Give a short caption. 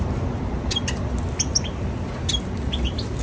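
European goldfinches giving short, high chirping calls in scattered bunches, over a low steady background rumble.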